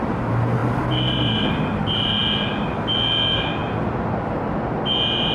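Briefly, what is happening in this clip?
Building fire alarm sounding the temporal-three evacuation pattern.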